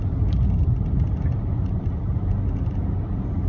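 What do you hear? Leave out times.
Car driving, heard from inside the cabin: a steady low rumble of engine and tyres on the road.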